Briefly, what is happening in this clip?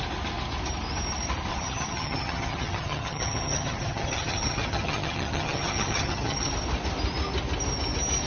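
Single-cylinder diesel engine of a two-wheel power tiller running steadily, with a low, rapid, even pulsing.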